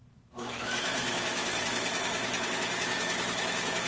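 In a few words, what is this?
sewing machine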